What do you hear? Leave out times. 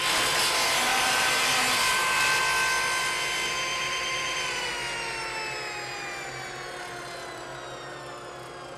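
Table saw cutting a slot in a wooden board in repeated passes.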